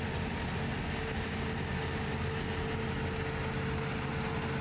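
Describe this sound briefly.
Combine harvester running steadily while threshing rapeseed: a constant engine and machinery drone with a steady hum.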